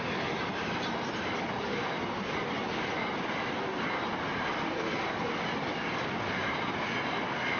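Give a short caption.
Container freight train wagons rolling past on steel rails, wheels clicking over the rail joints with some wheel squeal. The noise holds steady.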